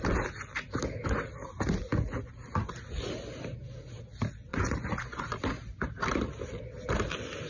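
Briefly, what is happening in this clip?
Plastic DVD cases being picked up, moved and set down on a bed: a string of irregular soft clicks and clacks, with handling rustle and crinkling.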